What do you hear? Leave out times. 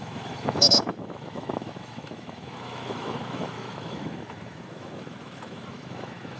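Motorcycle engine running steadily while riding, with wind on the microphone.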